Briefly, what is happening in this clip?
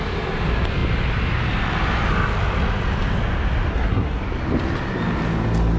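Wind and road noise while a motor vehicle is being ridden.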